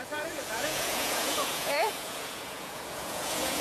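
A vehicle passing on a wet road, its tyres hissing on the wet asphalt, swelling to its loudest in the middle and easing off toward the end.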